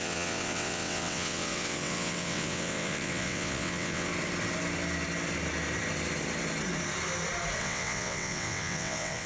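Backpack brush cutter's small petrol engine running fast, spinning the blade of a rice-cutting drum attachment. About six and a half seconds in it drops in pitch and settles to a lower, steadier speed as the throttle is eased off.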